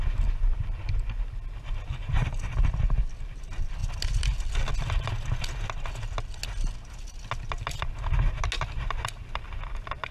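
Footsteps on a concrete quay, irregular sharp taps that come thickest around seven and a half to eight and a half seconds in, as an angler steps about while playing a fish on a spinning rod. A low steady rumble of wind on the microphone runs underneath.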